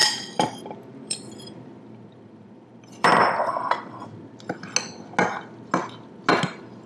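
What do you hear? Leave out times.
Metal spoon scraping and tapping a ceramic bowl as the batter is emptied into a mug.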